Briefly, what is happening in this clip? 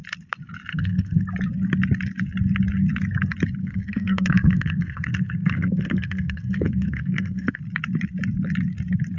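Muffled water sloshing and gurgling against a camera in the sea while snorkeling, with many small clicks throughout.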